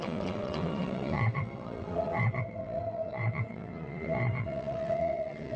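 Giant Chocolate Frog window display playing a recorded frog croak: four deep croaks about a second apart, starting about one and a half seconds in.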